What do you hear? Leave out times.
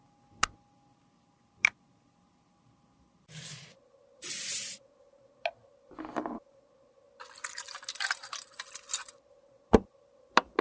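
Makeup packaging being handled: scattered sharp clicks and taps of cases and caps, with short scraping hisses in between.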